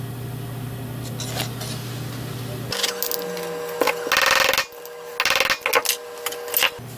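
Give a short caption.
Small metal parts of a dismantled U-matic video head clinking and rattling as they are handled.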